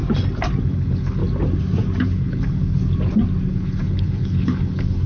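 Water sloshing and lapping against a boat hull over a steady low hum, with scattered small clicks and knocks and one louder thump about three and a half seconds in.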